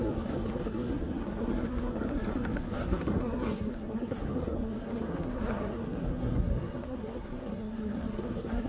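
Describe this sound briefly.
Mountain bike ridden along a dirt trail: a steady rumble of tyres rolling over dirt and stones, with wind on the camera's microphone and the bike rattling, plus occasional sharper knocks.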